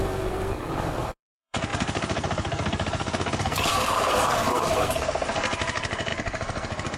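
Tea poured from a metal pan through a strainer into a steel tumbler, a splashing pour lasting about a second and a half midway, over a steady hum. The sound cuts out for a moment about a second in.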